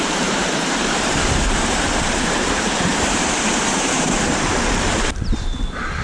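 Running water of a small trout stream, a steady rushing. About five seconds in it cuts off suddenly to a quieter background with a brief falling whistle.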